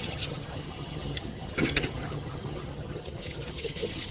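Food sizzling and steam hissing on hot cast-iron sizzle plates, over a low steady rumble. A few sharp metal clinks of tongs against the plates come near the middle and again near the end.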